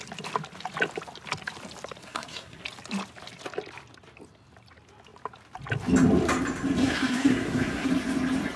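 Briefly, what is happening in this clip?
Liquid splashing and dribbling into a toilet bowl as it is emptied by hand.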